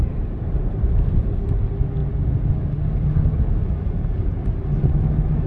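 Steady low rumble of wind and rolling noise from a moving e-bike, with a low hum that swells twice.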